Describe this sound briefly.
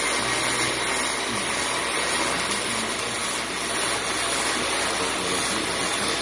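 Arc welding on sheet metal: a continuous welding arc giving a steady hiss that holds at an even level throughout.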